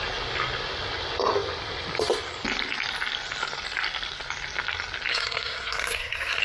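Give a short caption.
Chicken pieces sizzling and crackling as they fry in oil in a metal kadai, while tongs and a perforated ladle turn them.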